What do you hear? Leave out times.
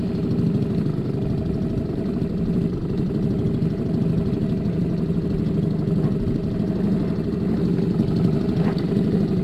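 Small outboard motor on an inflatable boat running steadily at trolling speed.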